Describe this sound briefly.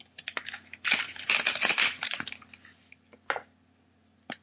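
Opening a small lipstick from its packaging.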